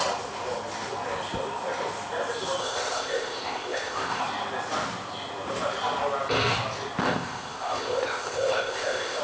sounds of dentist's tools. conversation with the patient and with another patient over the phone. dental technician coming late. stream of popular radios station. in the waiting room, a bored little girl sigh and singing under her breath.
17 June 2014, ~14:00